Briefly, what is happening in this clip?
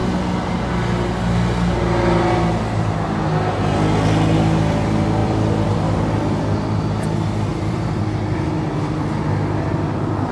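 A motor vehicle's engine running steadily, with road traffic.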